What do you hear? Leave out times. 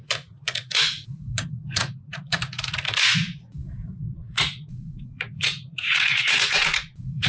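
Small magnetic balls clicking sharply as they snap together, in irregular single clicks and short rattling runs as strings of balls are pressed onto a magnetic-ball model, over a faint low hum.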